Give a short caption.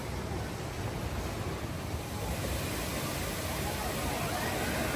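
Steady rush of water from an amusement park water ride's chute and splash pool, slowly growing louder, with people's voices in the background.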